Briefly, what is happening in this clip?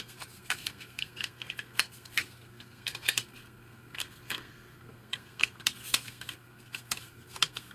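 Irregular sharp plastic clicks and taps as AA batteries are fitted into the battery compartment of a small plastic Ecowitt indoor thermometer-hygrometer sensor.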